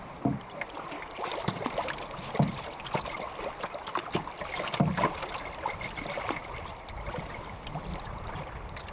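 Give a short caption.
River water rushing and slapping against a moving canoe's hull.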